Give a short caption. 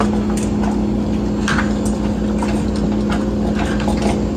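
Two small dogs eating from their bowls: faint, irregular clicks and taps of chewing and of food against the bowls, over a steady low hum.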